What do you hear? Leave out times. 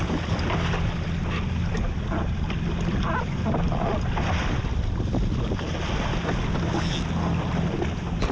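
Yamaha SHO jet ski engine running steadily under way, with wind buffeting the microphone and water rushing along the hull.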